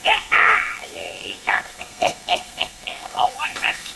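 A man's voice laughing and exclaiming in short bursts, loudest about half a second in.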